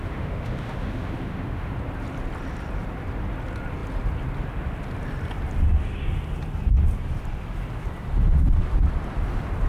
Wasted
‘‘A useful thing that is not being used is wasted. As soon as it is used or not useful it becomes no waste and a thing on its own. When a useless thing is being used anyway it creates a new waste.’’
Noord-Holland, Nederland, 4 December 2019